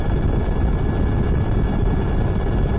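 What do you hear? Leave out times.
Helicopter in flight, heard from aboard: a steady rotor and turbine drone with fixed high whining tones over it.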